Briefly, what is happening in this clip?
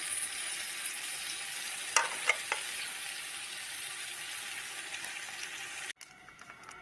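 Meat and masala sizzling as they fry in a large aluminium cooking pot.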